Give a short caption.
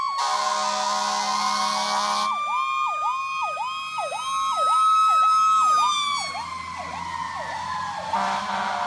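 Fire engine's siren wailing in slow rises and falls.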